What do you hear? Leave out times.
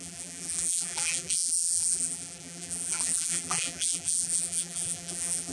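Oracle cards being drawn from a deck and laid down on a cloth-covered table.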